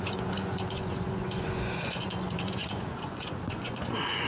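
Scattered light clicks and taps in small clusters, thickest about two seconds in and again near the end: handling of the antenna mast and its clamp hardware, or movement on the roof shingles.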